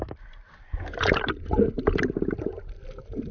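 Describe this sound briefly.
Muffled underwater noise heard through a camera held below the surface: water moving and gurgling.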